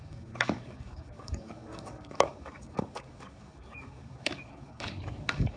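Sharp knocks and pops of a softball fielding drill: balls being hit, fielded into a leather glove and thrown, about ten short smacks spread over the seconds, the loudest about two seconds in.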